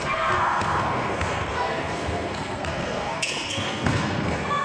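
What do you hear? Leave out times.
Children shouting and running in a large, echoing sports hall, with repeated thumps on the gym floor.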